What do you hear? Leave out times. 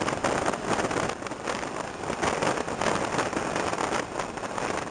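Wind buffeting the microphone of a camera riding on a moving motor scooter, mixed with the scooter's running and road noise: a steady, rough rush with fine crackle.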